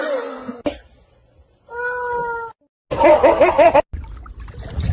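Domestic cats meowing and yowling in short separate calls: a gliding cry in the first second, then a held meow about two seconds in. A loud wavering cry follows about three seconds in, then water sloshing and splashing after a sudden cut near four seconds.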